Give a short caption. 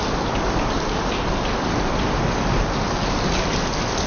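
Steady rushing, splattering water noise with faint scattered drips and ticks.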